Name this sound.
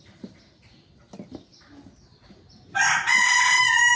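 rooster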